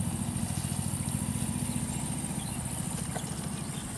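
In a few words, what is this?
motor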